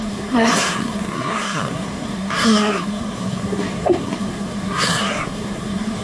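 Four-week-old Siamese kitten meowing four times, one call faint, each meow rising and falling in pitch. A brief sharp sound about four seconds in is the loudest moment.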